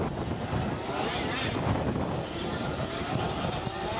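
Two-stroke petrol engines of large-scale radio-controlled off-road buggies racing, their revs rising and falling as they accelerate and brake round the track, with wind rumbling on the microphone.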